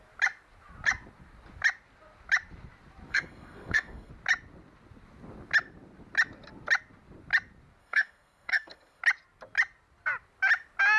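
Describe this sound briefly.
Female green junglefowl calling.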